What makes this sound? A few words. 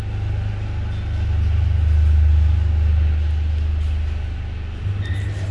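elevator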